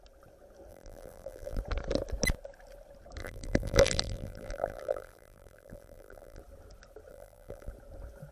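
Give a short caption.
Water sloshing and gurgling around swimmers over a steady hum.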